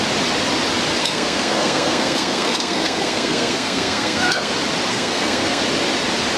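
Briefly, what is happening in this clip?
Steady rush of a whitewater river running through rapids, an even loud noise without breaks.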